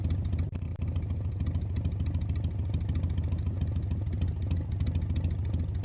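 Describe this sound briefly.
Motorcycle engine running steadily with a deep, even low hum.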